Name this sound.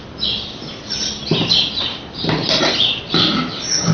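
scissors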